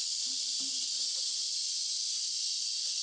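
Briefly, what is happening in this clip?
Western diamondback rattlesnake rattling continuously, a steady, even, high-pitched buzz that never lets up. Faint scattered knocks sit underneath it.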